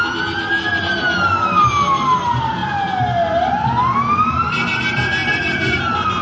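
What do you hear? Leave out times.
Vehicle sirens wailing, rising and falling slowly in pitch, with more than one siren overlapping, over the running of passing traffic.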